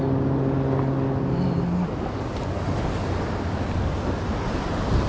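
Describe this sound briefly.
Waves washing against the granite jetty rocks, with wind on the microphone.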